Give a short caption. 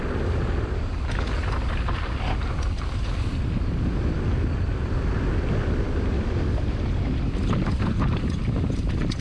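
Mountain bike descending a rough, rocky downhill track at speed: wind rushing over the camera microphone and tyres rumbling over rock, with frequent knocks and rattles from the bike.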